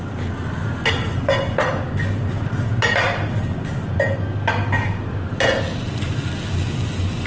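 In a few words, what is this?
chewing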